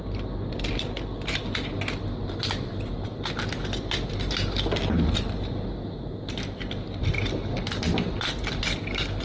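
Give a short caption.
Hard plastic parts of a Transformers Optimus Prime toy figure clicking and knocking as it is handled and its limbs and panels are moved, in scattered sharp clicks.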